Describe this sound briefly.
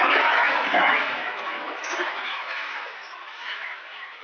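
An American black bear splashing in a shallow creek. There are four bursts of splashing.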